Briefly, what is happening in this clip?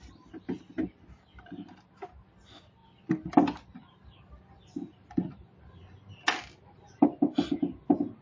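Irregular clicks, taps and knocks of a metal screwdriver and plastic parts as the disc tray and loading mechanism of an opened DVD karaoke player are worked on, coming in short clusters.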